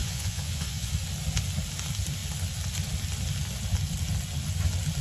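Pork chop, mixed vegetables and hash browns sizzling steadily on a flat griddle over a small wood stove, under a steady low rumble.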